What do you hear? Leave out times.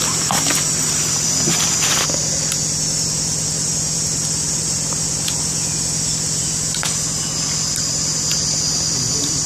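Insects shrilling in a steady high drone, with a few sharp clicks and taps on stones now and then.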